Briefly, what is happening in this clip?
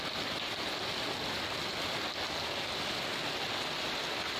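Steady rain falling on a wet paved street, a constant even hiss.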